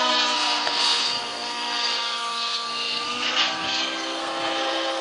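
Align T-Rex 700 RC helicopter in flight, its rotor and motor giving a steady whine of several tones together. The pitch sags and recovers a little as it is thrown about in hard manoeuvres.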